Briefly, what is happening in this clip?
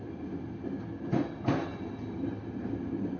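Passenger train running, heard from on board: a steady rumble of wheels on rail.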